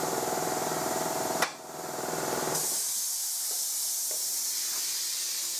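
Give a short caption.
Shop machinery at a CNC plasma cutting table runs with a loud, steady drone and a fast rhythmic pulse.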